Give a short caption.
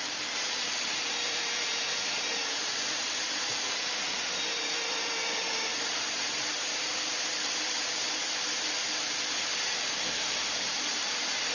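Electric drill clamped in a bench vice, spinning a steel wire cup brush that scrubs rust and grime off an old pipe wrench held against it: a steady rasping whir. The motor's hum sags a little now and then as the work is pressed into the brush.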